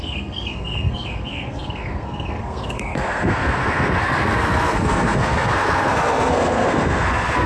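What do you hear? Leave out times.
A songbird sings over a faint low rumble: first quick chirps.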